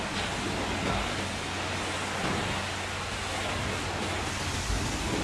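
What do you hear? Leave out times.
Pressure-washer lance spraying a high-pressure water jet onto a truck's metal-framed wooden deck panels: a steady hiss of spray with water splashing and running off. A low, steady hum sits underneath.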